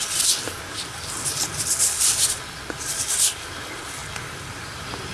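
Fingers rubbing damp soil off a small round metal watch case back held in the hand: a few short, scratchy rubs in the first three and a half seconds, then only faint background.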